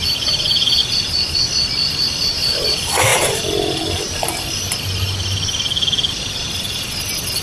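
Night insects chirping steadily in fast, high-pitched pulses, with a short burst of noise about three seconds in.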